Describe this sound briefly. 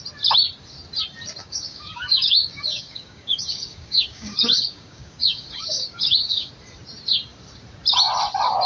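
Many small birds chirping steadily, high and rapid.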